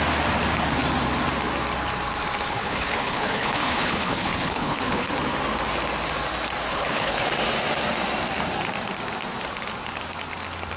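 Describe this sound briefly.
Rain pattering with scattered clicks of drops.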